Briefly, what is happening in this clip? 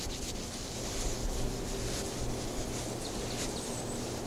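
Cloth rag rubbing and wiping along a steel camper jack leg over a steady low hum.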